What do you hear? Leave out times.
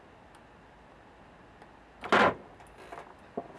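Scattered light clicks and knocks of hands handling a circuit board, loose wires and a pair of cutters on a workbench.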